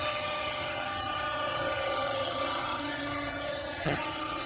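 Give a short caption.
Hydraulic power unit of a vertical clothing baler running with a steady hum.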